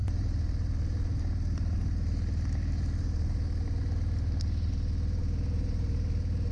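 Harley-Davidson CVO ST's V-twin engine running steadily at an even speed. The sound cuts off abruptly near the end.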